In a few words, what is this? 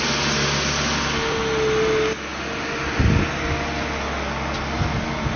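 machine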